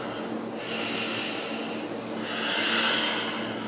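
A woman breathing slowly and audibly in time with a seated cat-cow stretch: two soft, drawn-out breaths of about a second each, the second a little louder.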